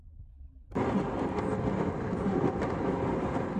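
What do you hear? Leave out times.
Lada Niva (VAZ-2121) driving along a rough, rutted dirt track, heard from inside the cabin: a loud, dense rattling and clattering of the body and running gear over the ruts.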